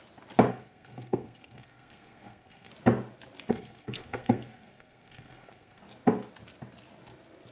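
Silicone spatula stirring chocolate mousse mixture in a glass bowl: soft wet squishing and scraping, broken by several sharper knocks of the spatula against the bowl, the loudest about half a second in, about two and a half seconds in and near the end.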